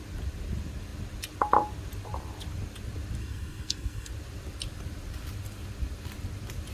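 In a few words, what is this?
bowl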